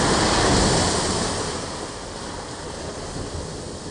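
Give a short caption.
Ocean surf breaking on a sandy beach, a steady wash of noise that swells and ebbs.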